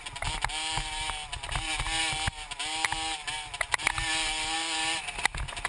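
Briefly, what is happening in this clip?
Dirt bike engine revving hard on a motocross track, its pitch climbing and dropping again and again as the rider accelerates, shifts and backs off. Wind buffets the microphone and the bike jolts over rough ground.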